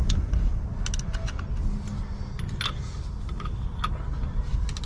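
Hand tools clinking and clicking against the steel pinion yoke and nut of a 10-bolt rear differential while the pinion nut is fitted: irregular metallic clicks and knocks. A low rumble of wind on the microphone runs underneath.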